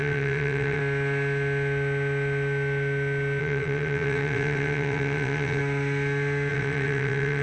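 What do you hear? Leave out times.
Electric motor and propeller of an FPV model plane running at steady cruise throttle, giving a constant droning whine with wind rush, heard from a camera mounted on the plane.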